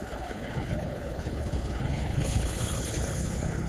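Road traffic going by: a steady low rumble of vehicles, with a brief hiss about two and a half seconds in.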